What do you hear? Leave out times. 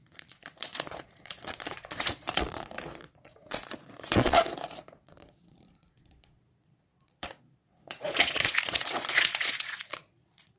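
Foil seal of a Kinder Joy egg crinkling and tearing as it is peeled off.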